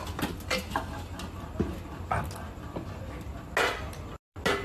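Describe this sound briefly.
Metal utensils and cookware clinking and knocking against pots and dishes in a series of separate sharp clinks.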